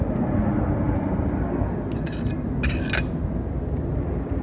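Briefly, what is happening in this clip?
Outdoor ambience of a low rumble slowly fading.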